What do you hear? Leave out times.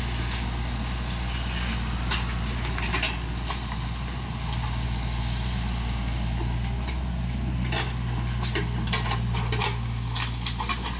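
SANY mini excavator's diesel engine running steadily under load as the machine pushes through bamboo.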